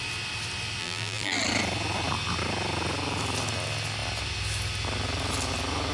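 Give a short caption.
Small chihuahua puppy growling in several stretches.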